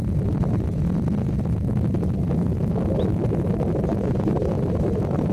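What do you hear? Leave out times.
Steady, loud low rumble of wind buffeting the microphone, with three faint short rising chirps high above it.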